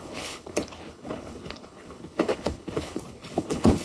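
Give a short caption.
A boxed toy figure's cardboard and plastic packaging being handled and cut with scissors: an irregular run of clicks, taps and rustles.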